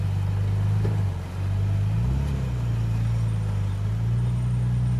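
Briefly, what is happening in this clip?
Four-wheel-drive wagon's engine running under load as it wades through a flowing river.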